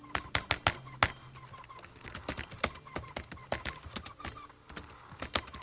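Typing on a computer keyboard: quick, irregular key clicks in runs, broken by two short pauses.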